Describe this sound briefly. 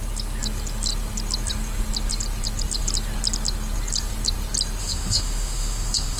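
Outdoor grassland ambience: a dense, continuous chorus of short, high-pitched chirps over a steady low rumble.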